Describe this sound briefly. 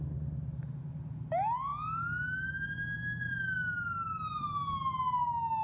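Fire engine's diesel idling.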